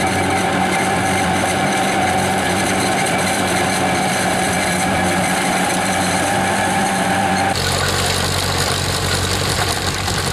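A bush-fruit harvester's engine and drive running steadily, a hum with a steady higher whine over it. Near the end the sound cuts abruptly to a different steady engine drone, that of a grain binder working through standing wheat.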